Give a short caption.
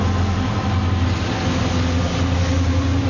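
Loaded coal train's diesel locomotives, GE Evolution-series units and an EMD SD70MAC, passing close by with a steady low engine rumble.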